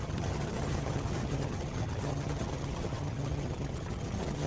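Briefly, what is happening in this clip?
Vintage Fiat race car engine at full throttle, heard on board.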